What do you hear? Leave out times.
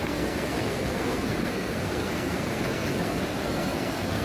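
A river in full flow after flooding, fast shallow water rushing over a stony bed: a steady rushing noise.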